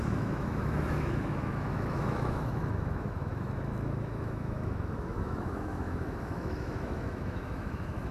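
Honda automatic scooter's engine running as the rider slows to a crawl, with road traffic around. The engine is loudest around the very start, where a short loud sound peaks, then eases off a little.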